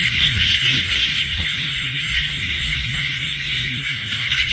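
Night chorus of frogs and insects calling together in a steady, dense chirring, over a low rustle of people walking through dry grass.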